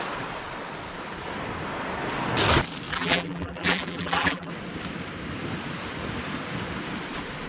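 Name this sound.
waves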